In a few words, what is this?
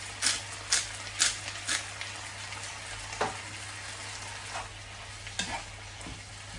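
pepper grinder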